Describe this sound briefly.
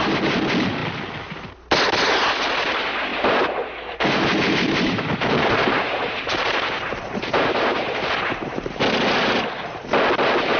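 Sustained battle gunfire: many rifles firing at once in rapid, overlapping shots.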